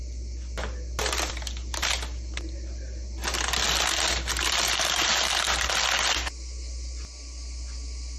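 Parchment baking paper crinkling and rustling as it is handled around freshly baked loaves. A few short rustles come first, then a longer, louder crinkling in the middle that stops abruptly.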